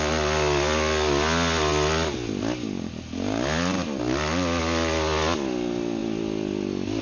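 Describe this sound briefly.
Yamaha motocross bike's engine revving hard through laps of a dirt track, its pitch climbing and falling over and over as the throttle is opened and rolled off, with a few brief drops in loudness. Heard close up from a helmet-mounted camera.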